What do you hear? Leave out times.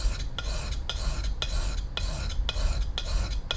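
A knife blade being stroked back and forth on a whetstone.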